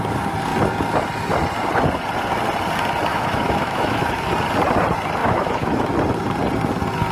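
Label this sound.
boat engine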